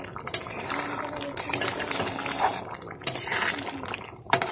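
A metal spoon stirring thick dal in a metal pot, clinking and scraping against the pot several times while the dal bubbles.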